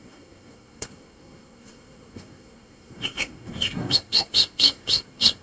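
Newly hatching chick, a Black Australorp–Barred Rock cross, peeping from its broken shell: a run of about ten short, high peeps, three to four a second, starting about halfway in.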